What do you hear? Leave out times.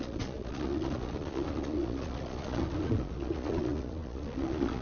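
Racing pigeons cooing in their lofts: many low coos overlapping in a steady run with no break.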